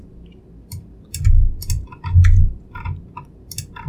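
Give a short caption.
Scattered clicks from a computer keyboard: a dozen or so separate keystrokes.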